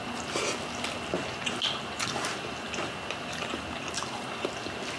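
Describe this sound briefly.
Close-up eating sounds of people eating steamed fish with their fingers: quiet chewing, small scattered mouth clicks and soft squishes of fingers pulling at the flesh. A faint steady high-pitched tone sits underneath.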